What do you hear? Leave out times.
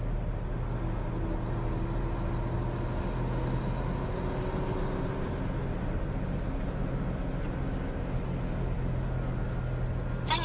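Heavy truck's engine running steadily, heard from inside the cab as it drives off.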